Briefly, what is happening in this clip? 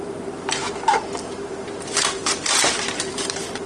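Aluminium foil crinkling, with scattered clicks and rustles, as raw fish fillets are laid into a foil-lined baking pan; a faint steady hum runs underneath.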